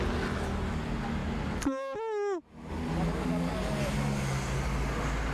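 Yamaha RX-King two-stroke motorcycle engine running, a steady loud rumble with a rushing noise over it. A short voice call breaks in about one and a half seconds in, and the sound drops out for an instant just after.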